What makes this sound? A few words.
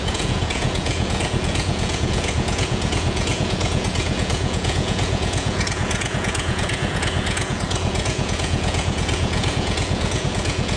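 car engine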